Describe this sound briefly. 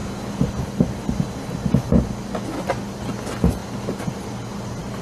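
Baby rabbits gnawing and tugging at a carrot on a cardboard box.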